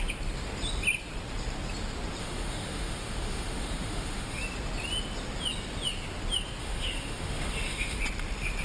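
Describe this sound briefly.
Songbirds chirping in short repeated phrases over a steady low rumble.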